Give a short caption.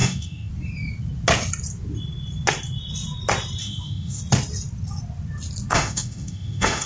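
Hand hoe striking and breaking up dry, lumpy soil.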